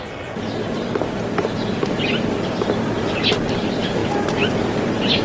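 Small birds chirping, short high calls about once a second, over a steady outdoor background with scattered light taps and clicks.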